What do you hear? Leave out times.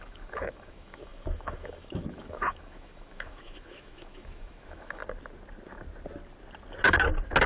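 Speargun handled underwater.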